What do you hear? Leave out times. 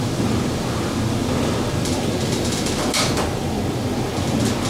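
Machine-room-less traction elevator car travelling between floors, heard from inside the cab: a steady low hum from the drive.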